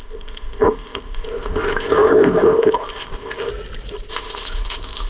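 Water splashing and sloshing, with a single sharp knock a little under a second in.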